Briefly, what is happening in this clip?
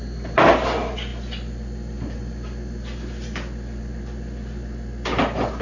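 Wooden knocks and thuds as a large wooden sheet is set down and slid into place on a wooden table frame.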